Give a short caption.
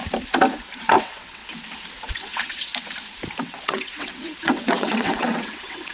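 Water sloshing and splashing in irregular bursts, with scattered small knocks and clicks.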